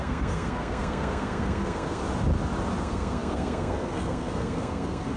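Street ambience of road traffic with wind buffeting the microphone, a steady low rumble throughout. A short low thump about two seconds in is the loudest sound.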